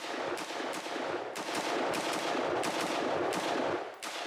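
Rapid semi-automatic fire from an HK G36 rifle in 5.56 NATO, about three shots a second, each crack running into echo. The firing stops about four seconds in.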